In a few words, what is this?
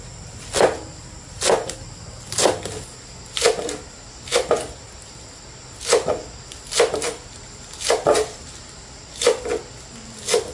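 chopping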